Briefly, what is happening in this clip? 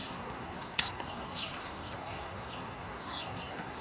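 A few sharp metallic clicks of a hex key working the screw of the pad retaining plate on a Kawasaki ZX-6R front brake caliper, with short bird chirps in the background.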